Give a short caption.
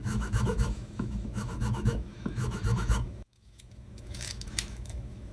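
A small needle file rasping back and forth on a small wooden model part clamped in a vise, in runs of quick strokes with short pauses between them.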